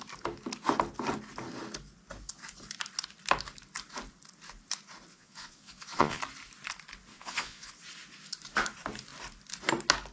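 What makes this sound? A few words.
slime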